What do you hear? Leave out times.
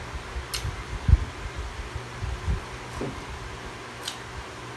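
Electric fan running with a steady hum, over soft irregular low thumps and a few sharp small clicks from eating fish by hand at the table.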